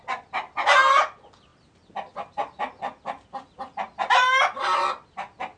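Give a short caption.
Chicken giving its alarm call.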